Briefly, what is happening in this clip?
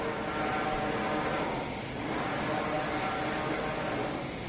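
UV flatbed printer running while printing onto acrylic discs: a steady whir of the print-head carriage's motors and fans.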